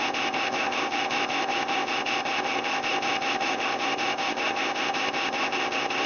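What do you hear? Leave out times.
Metal lathe running steadily under a roughing cut on a cast iron engine column, a constant motor and gear whine over the hiss of the cut.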